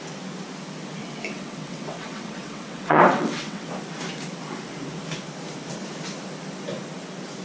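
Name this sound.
kitchenware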